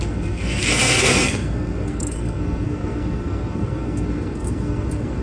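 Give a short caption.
Handling of a metal surgical instrument stringer.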